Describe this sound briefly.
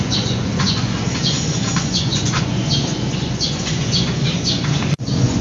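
Newborn kittens squeaking: many short, high-pitched squeaks in quick, irregular succession over a low steady hum.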